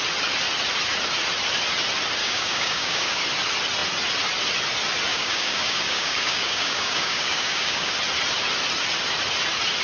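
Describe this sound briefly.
Steady rain falling, a constant hiss that holds evenly throughout.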